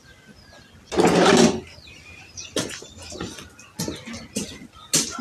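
Plastic water containers being handled: one brief loud clatter as a jerrycan and watering can are picked up about a second in, then a few light knocks and footsteps, with faint bird chirps in the background.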